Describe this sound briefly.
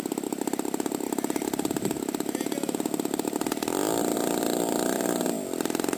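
Piston engine of a radio-controlled scale P-51 Mustang running with a fast, even firing rhythm at part throttle.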